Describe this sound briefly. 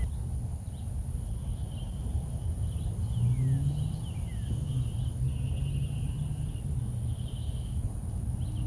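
Natural outdoor ambience.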